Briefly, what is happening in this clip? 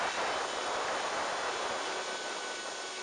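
Wind rushing over the onboard camera of a ZOHD Drift FPV plane in flight.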